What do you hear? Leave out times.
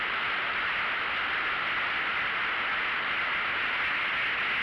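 Steady, loud rushing noise of a vehicle travelling along a road: wind and road noise on the moving camera, with no engine note or separate sounds standing out.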